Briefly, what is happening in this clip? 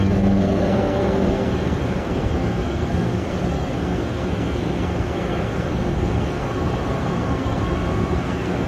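Toshiba BP-150 R22 CNC horizontal boring mill running under power, with a steady mechanical hum as its table and spindle head move.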